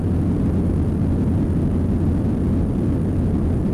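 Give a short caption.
Steady, loud drone of a de Havilland Canada DHC-6 Twin Otter's two Pratt & Whitney Canada PT6A turboprop engines and propellers, heard from on board in flight, with a faint high whine over the low drone.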